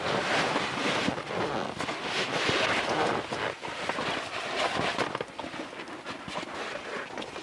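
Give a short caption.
Heavy canvas swag rustling and scraping as it is rolled and pushed into place on a camp stretcher, with footsteps on dirt.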